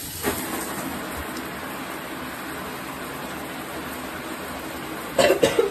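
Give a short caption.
A bathroom shower being turned on: a few knocks.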